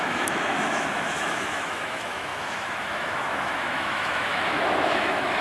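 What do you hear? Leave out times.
Twin jet engines of a Boeing 767-300ER freighter at takeoff thrust as it climbs away: a steady rushing jet noise with gentle swells in loudness.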